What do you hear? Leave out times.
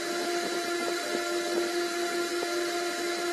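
Steady electric hum of a small motor: one constant low tone with fainter higher overtones over a light hiss.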